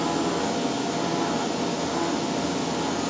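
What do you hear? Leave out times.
CNC vertical machining center milling a skeletonizing pocket in a metal knife handle.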